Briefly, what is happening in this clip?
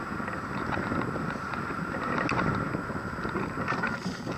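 Wind rushing over a camera fixed to a hang glider's wing in low flight, with a few sharp clicks and rattles from the glider's frame.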